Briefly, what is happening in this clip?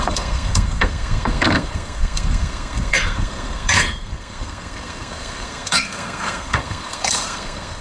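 Camp cooking.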